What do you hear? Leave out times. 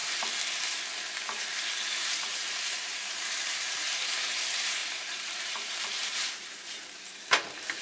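Pork, onion and kimchi sizzling as they stir-fry in a frying pan, stirred with a wooden spatula.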